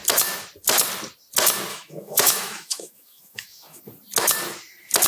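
Pneumatic staple gun firing about seven times in quick succession, each a sharp snap that trails off quickly, with a longer pause of over a second midway.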